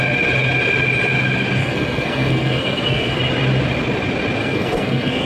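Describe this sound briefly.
Delhi Metro train running along the platform as it pulls into the station.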